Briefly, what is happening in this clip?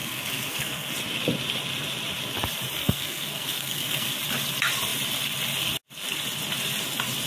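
Chicken feet frying in a hot wok with sauce poured over them, a steady sizzle, with a few light knocks of the spatula against the pan.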